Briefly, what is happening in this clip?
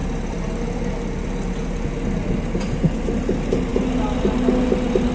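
Roadside highway noise: vehicle engines running and passing, with people talking.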